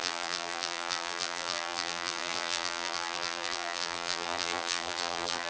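Vintage single-cylinder stationary engine with an air-cooled finned cylinder and twin flywheels running steadily, with a regular knocking beat of about three to four strokes a second over a steady hum.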